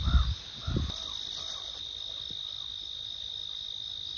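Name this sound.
insects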